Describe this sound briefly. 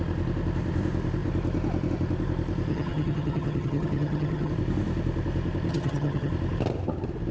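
2020 Yamaha YZF-R6's inline-four engine idling steadily.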